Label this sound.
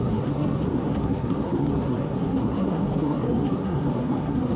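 background noise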